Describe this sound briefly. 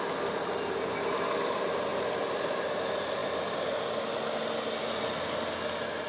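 Skid steer engine running steadily under work.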